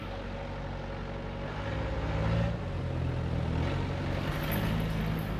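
Motor vehicle engine running with a steady low hum, growing louder about one and a half seconds in.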